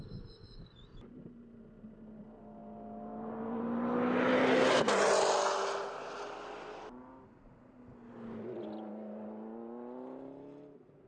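McLaren MP4-12C GT3 race car's twin-turbo V8 coming up and passing close at speed, loudest about four and a half seconds in, its pitch dropping as it goes by. The engine is heard again more faintly a few seconds later, its note rising and falling.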